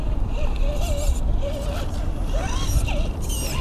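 A radio-controlled rock crawler's electric motor and gears whining in spurts as it climbs rocks, the pitch wavering with the throttle. Under it runs a steady low rumble.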